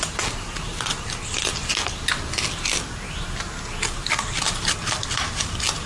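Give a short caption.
Raccoon chewing dry cat food kibble: a run of irregular small crunches and clicks.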